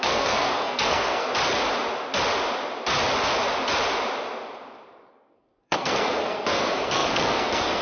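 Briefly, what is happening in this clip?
M18 9 mm pistols firing at an indoor range: a rapid string of about ten shots.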